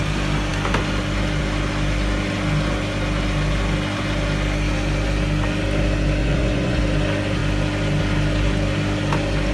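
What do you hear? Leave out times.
Hoover front-loading washing machine's drum motor running with a steady hum while the drum turns slowly, trying to balance an unbalanced load before its final spin.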